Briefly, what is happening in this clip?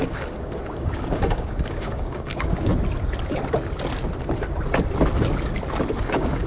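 Wind rumbling on the microphone over choppy sea, with water splashing and slapping close by at irregular moments.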